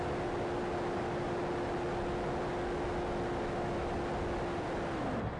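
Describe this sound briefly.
E-flite Conscendo glider's electric motor and propeller running with a steady whine under a heavy rush of wind over the onboard camera's microphone.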